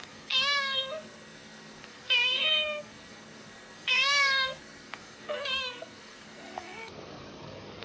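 A grey tabby cat meowing repeatedly at the camera: five meows about one and a half seconds apart, the middle three loud and drawn out, the first and last shorter and quieter.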